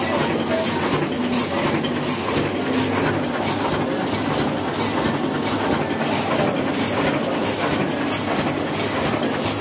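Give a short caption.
Old Hashimoto sheetfed offset printing press running, a steady, evenly repeating mechanical clatter as it feeds and prints sheets.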